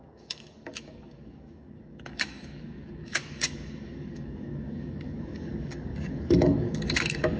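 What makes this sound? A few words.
pistol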